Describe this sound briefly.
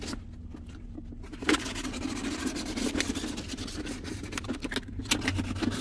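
Hand sanding of a papier-mâché mask: sandpaper rubbing over the dried paper surface in quick, short strokes.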